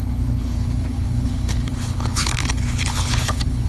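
A picture book's paper page being turned: a short rustle with quick crinkling strokes about two seconds in, over a steady low hum.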